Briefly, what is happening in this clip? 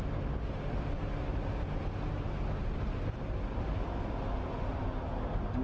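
Race car engine heard from inside the stripped, roll-caged cabin, pulling hard under load, rising in pitch and dropping back several times as the driver shifts gears and lifts for corners.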